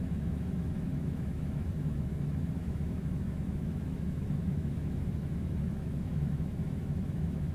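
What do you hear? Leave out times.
Steady low rumbling noise, even and unbroken, with no separate events.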